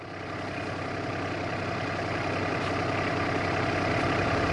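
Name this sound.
engine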